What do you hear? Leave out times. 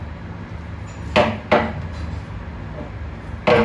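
Sharp knocks and clatters of kitchen things handled at a stainless-steel sink, each with a short ringing.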